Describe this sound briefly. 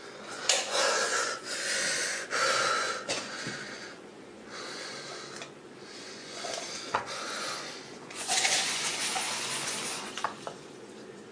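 A man breathing hard in a series of long, gasping breaths.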